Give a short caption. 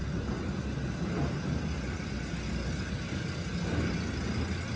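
Compressed-air mine locomotive starting off suddenly and running along rails through a rock tunnel: a loud hiss of air over the rumble and clatter of the train.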